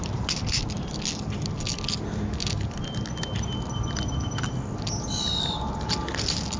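Light clicks and ticks of a red hard-bodied fishing lure's treble hooks as they are worked free of a bass's mouth, with a few faint high bird-like whistles in the middle.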